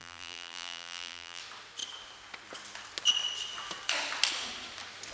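Table tennis rally: the celluloid ball clicking off bats and table in a series of sharp ticks, some with a short ringing ping, the loudest a little before three and a half seconds in, echoing in a large hall.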